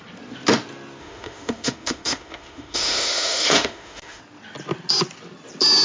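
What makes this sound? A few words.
cordless drill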